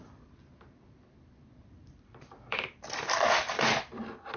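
Plastic packaging crinkling and rustling in a dense burst about three seconds in, with a few light clicks just before it, as multimeter test-clip leads and their plugs are handled.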